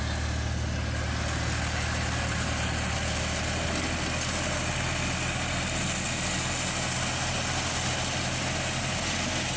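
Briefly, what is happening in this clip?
Tractor's diesel engine and tow-behind rotary mower running, a steady low drone.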